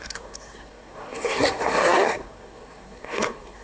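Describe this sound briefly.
Close-up eating of raw sea urchin roe: small clicks and scrapes of a spoon in the spiny shell, and mouth and chewing sounds.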